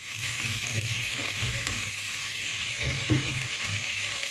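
Potato patties deep-frying in hot oil, a steady sizzle that starts abruptly a moment in and holds level.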